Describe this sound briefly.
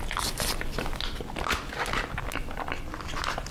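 Close-miked chewing of a soft cream-filled pastry: a run of wet mouth clicks and smacks at an irregular pace, mixed with the crinkle of a paper cupcake liner being handled.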